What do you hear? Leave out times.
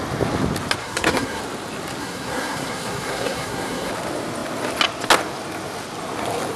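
Skateboard wheels rolling over concrete and brick paving, with sharp clacks of the board snapping and landing during flatground tricks.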